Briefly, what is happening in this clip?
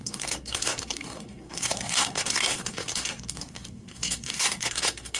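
Foil wrappers of 2022 Donruss Optic football hobby packs crinkling and tearing open in repeated bursts, with cards clicking and sliding against one another as they are flicked through.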